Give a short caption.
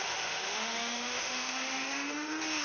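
Countertop blender running, blending ice, milk and chunks of Derby pie into a smoothie. The motor's pitch rises gradually.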